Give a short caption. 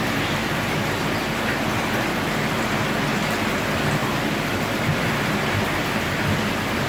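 Steady splashing rush of water churning at the surface of a marine fish holding tank, with a faint low hum underneath.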